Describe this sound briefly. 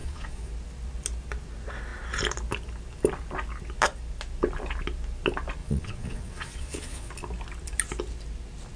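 Close-miked eating sounds: wet mouth clicks, smacks and chewing, scattered irregularly over a low steady hum.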